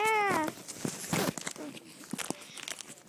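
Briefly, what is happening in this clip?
A child's short high wordless vocal noise that rises and falls in pitch.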